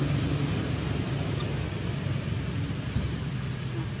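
Steady outdoor background noise with a low hum, broken twice by a short, high, rising chirp: once about half a second in, again after about three seconds.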